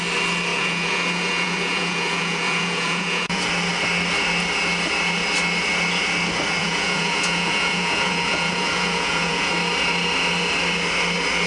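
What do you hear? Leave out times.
Electric stand mixer running steadily at one speed, its motor humming at a constant pitch as it beats cream in a stainless steel bowl.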